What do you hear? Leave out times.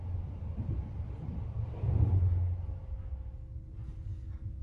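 Steady low rumble of a Class 43 HST running on the rails, heard from inside a Mark 3 coach, as an HST going the other way passes on the adjacent track.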